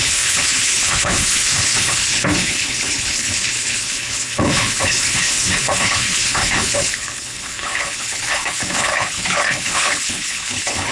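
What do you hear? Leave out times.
Food frying in oil in a nonstick frying pan, a steady sizzle, with a wooden spatula scraping and knocking against the pan as the food is stirred and turned.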